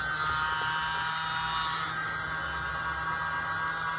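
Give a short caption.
Tiny handheld electric mini blower (a miniature leaf blower) running steadily with a high whine, pushing air across wet acrylic paint.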